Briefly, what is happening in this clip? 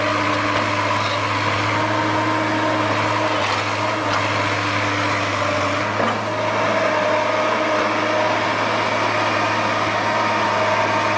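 Diesel engine of an L&T tracked hydraulic excavator running steadily as the machine digs and swings its bucket, its pitch shifting slightly a couple of times as the load changes.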